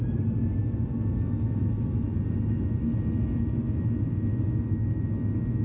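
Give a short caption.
Jet airliner's turbofan engines heard from inside the cabin spooling up to takeoff thrust.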